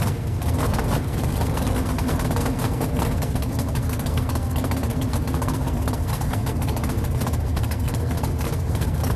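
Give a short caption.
A drag car's race engine idles loudly with a choppy, pulsing beat, heard up close from on the car's hood.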